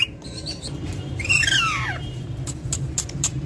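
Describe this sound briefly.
Indian ringneck parakeet giving short whistled chirps and squawky calls.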